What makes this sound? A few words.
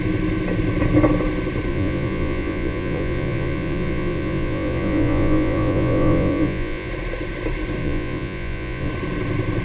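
UTV engine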